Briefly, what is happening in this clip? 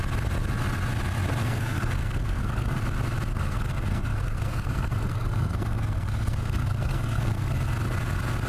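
Polaris snowmobile engines running as the sleds ride through snow, a steady loud drone with a heavy low rumble.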